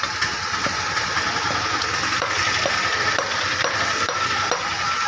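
Steel meat cleaver chopping mutton on a wooden log block, sharp chops coming steadily about twice a second, over a steady background hum.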